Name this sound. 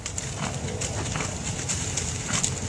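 horse hooves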